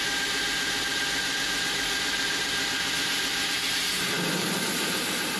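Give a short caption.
Knife belt grinder running with a steel blade held in a jig against the belt: a steady motor whine under a grinding hiss that swells during passes.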